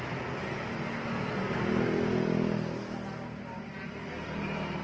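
A road vehicle's engine going by, growing louder to a peak about two to three seconds in and then fading, over a steady hum of traffic.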